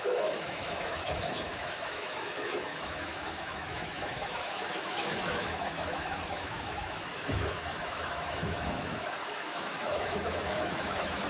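Handheld shower head running steadily, its spray hitting a malamute's thick wet coat and the bathtub.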